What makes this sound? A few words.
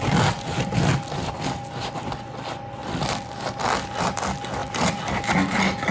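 bread knife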